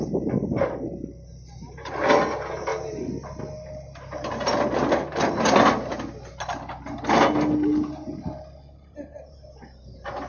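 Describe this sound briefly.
Hitachi 110 MF excavator's diesel engine running with a steady low hum while the machine works, with a person talking in short bursts over it.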